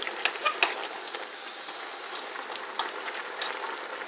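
Smothered cabbage and pickled pork sizzling steadily as it cooks down in a metal pot, stirred with a metal spoon that clicks lightly against the pot a few times.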